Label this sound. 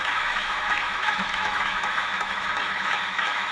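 applause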